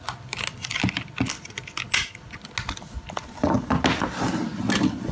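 Irregular small plastic clicks and taps from handling an old Nokia mobile phone, its removed back cover and its battery, with the battery set down on a wooden table.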